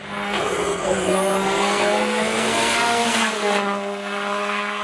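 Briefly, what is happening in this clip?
Rally car engine held at high revs as the car slides sideways through a tight corner, its tyres squealing under wheelspin.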